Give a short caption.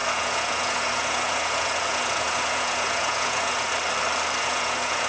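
Film projector running steadily: an even mechanical whir with hiss and a constant hum, no change throughout.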